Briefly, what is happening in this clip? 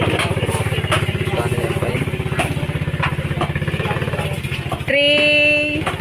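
A small engine running steadily, a close, even low pulsing, with a few scattered clicks.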